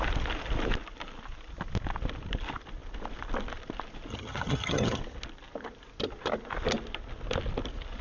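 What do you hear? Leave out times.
Mountain bike riding over a rough dirt and gravel track: a continuous rumble and crunch from the tyres.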